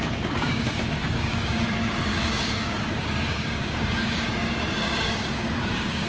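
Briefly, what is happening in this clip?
A Florida East Coast freight train's autorack and intermodal cars rolling past, a steady heavy rumble and clatter of steel wheels on the rails.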